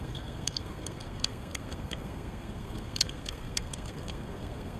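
A fox squirrel gnawing and crunching a nut held in its paws close to the microphone: a scatter of sharp, irregular crunches and clicks, the loudest about three seconds in.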